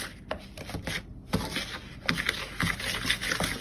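A small metal mixing tool scraping and clicking against the bowl as crumbly salt dough of flour, salt and water is stirred, in irregular strokes.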